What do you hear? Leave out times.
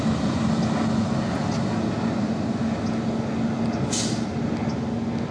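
Garbage truck's diesel engine running loud as the truck pulls away down the street, its pitch rising a little.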